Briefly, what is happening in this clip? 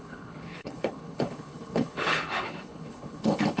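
Kitchen handling sounds around a hot pan coated with a thin layer of pastry-sheet batter.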